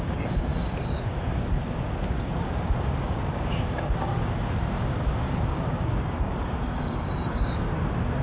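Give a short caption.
Steady outdoor rumble of distant traffic, with a few short high bird chirps.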